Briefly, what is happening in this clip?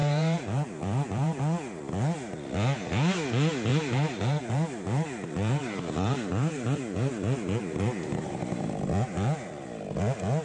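Stihl MS 462 two-stroke chainsaw with a Westcoast Saw Bark Box dual-port muffler, running at full throttle through felling cuts in a tree trunk.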